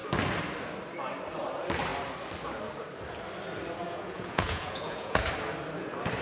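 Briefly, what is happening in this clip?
Nohejbal ball being kicked and bouncing on a wooden sports-hall floor during a rally: about six sharp thuds, each ringing on in the large hall, with players' voices.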